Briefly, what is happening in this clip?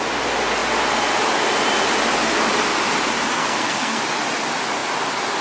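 Street traffic noise.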